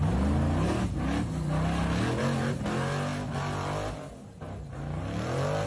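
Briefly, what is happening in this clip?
Tube-frame rock buggy's engine revving hard as it climbs wet rock ledges, the pitch rising and falling again and again, with the tyres spinning and throwing water.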